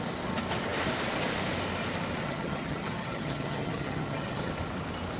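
Boat engines running slowly in a harbour: a steady low hum under churning, washing water noise, with a brief swell of hiss about half a second in.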